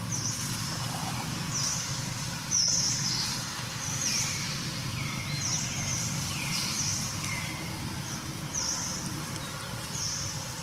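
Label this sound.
bird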